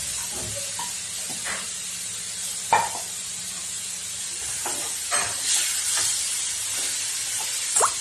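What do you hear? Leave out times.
Chopped green beans sizzling in hot oil in a steel kadai while a metal spoon stirs them. The spoon scrapes and knocks against the pan at irregular moments over a steady hiss.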